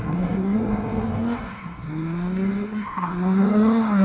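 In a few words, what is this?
car engine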